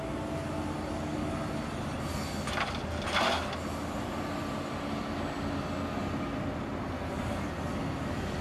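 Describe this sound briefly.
Hitachi Zaxis 350 LCN crawler excavator working: its diesel engine runs steadily, with the pitch shifting a little under hydraulic load, as it digs soil and swings the bucket.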